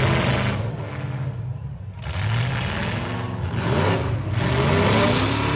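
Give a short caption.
Demolition derby trucks' engines revving hard and easing off, the pitch climbing and dropping again and again, with several engines overlapping.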